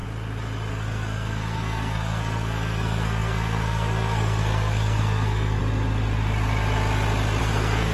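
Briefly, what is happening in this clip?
McCormick C70 tractor's diesel engine running with a steady drone.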